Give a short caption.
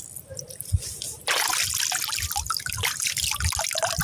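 Seawater trickling and dripping from cupped hands back into a shallow tide pool as a handful of lukot (sea hare egg strands) is rinsed, in irregular splashy spells with short pauses.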